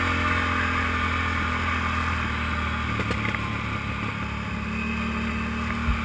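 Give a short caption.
ATV engine running while driving along a gravel trail, heard from on board.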